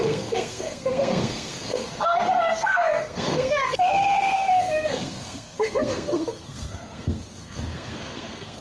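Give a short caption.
Children's high-pitched voices calling out several times over the hiss of dry shelled corn kernels shifting around a child buried in the grain bin.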